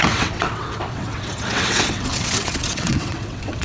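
A bite taken out of a burger and quiet chewing, with a few sharp crinkles near the start and faint crackling after.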